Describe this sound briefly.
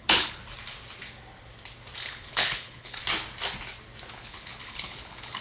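Upper Deck hockey trading cards being handled by hand: a run of quick swishes and snaps of card stock sliding against each other.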